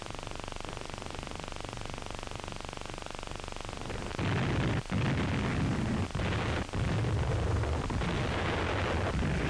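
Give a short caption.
Old film soundtrack hiss.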